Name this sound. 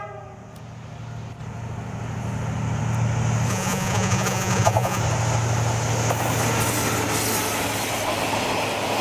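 freight train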